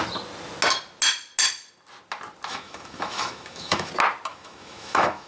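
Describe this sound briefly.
Steel gooseneck crowbar prising the base boards and spacer blocks off a wooden EPAL pallet: a long series of sharp knocks, cracks and metallic clinks of steel on wood and nails.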